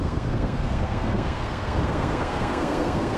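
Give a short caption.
Steady rushing, churning whitewater of a river rapids ride around a circular raft boat, with wind buffeting the microphone.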